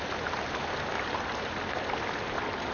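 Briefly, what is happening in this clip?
Hot frying oil at about 375°F in a turkey fryer pot bubbling and sizzling as a whole turkey is lowered into it: a steady crackling hiss with scattered small pops.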